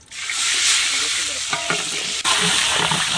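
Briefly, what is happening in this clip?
Sliced onions dropped into hot oil in a large aluminium pot.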